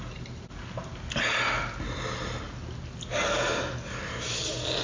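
A man breathing hard, with three short, noisy huffs of breath about two seconds apart. His mouth is burning from 2x-spicy fire noodles.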